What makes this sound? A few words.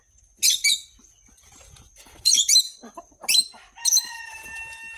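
birds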